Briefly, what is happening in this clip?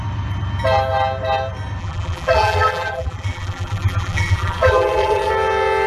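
Diesel freight locomotives passing close by with a steady low engine rumble, sounding their multi-tone air horns.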